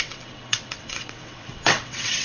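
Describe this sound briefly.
Plastic card sleeves and holders handled on a desk: a few sharp clicks and taps.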